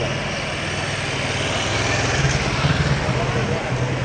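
A police motorcycle and a patrol car pass slowly, their engines making a steady low hum that grows louder about halfway through.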